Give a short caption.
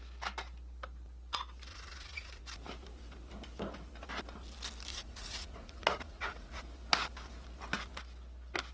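Kitchen sounds in short separate stretches: rice-flour batter being stirred with chopsticks and poured into an aluminium pan, with liquid sounds. Sharp taps and clicks run through it.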